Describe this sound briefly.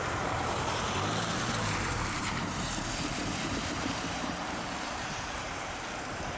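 Passenger train coaches rushing past at speed, their wheel-on-rail noise fading away as the train recedes. Later a road vehicle's engine hums steadily.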